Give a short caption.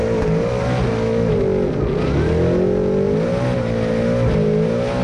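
Ford Mustang RTR Formula Drift car's V8 engine, heard from inside the cockpit, revving up and down again and again as the car is driven sideways through a drift run.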